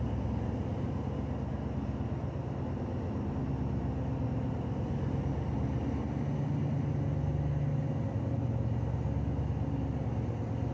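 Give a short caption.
Alsthom diesel locomotive No. 4218's engine working hard under throttle as the locomotive accelerates along the line, heard close from the cab window.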